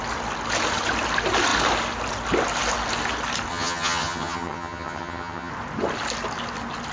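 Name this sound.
swimmer splashing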